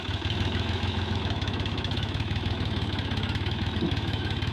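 New Holland Al-Ghazi tractor's diesel engine idling steadily, with an even, fast pulse.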